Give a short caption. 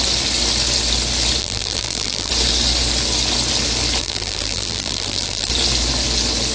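Battered catfish fillets deep-frying in a pan of hot oil: a steady sizzle with scattered small pops and crackles.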